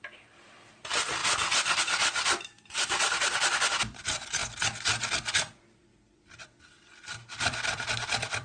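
A peeled apple grated on a box grater: three spells of fast rasping strokes, the first two long and nearly joined, the third after a pause of about a second and a half.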